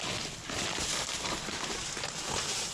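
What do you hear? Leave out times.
Pine shavings being poured by hand from a plastic bag into a plastic barrel dog house: the bag rustling and the shavings pattering in, an uneven rustle with many small crackles.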